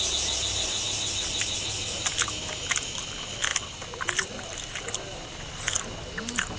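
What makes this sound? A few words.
insect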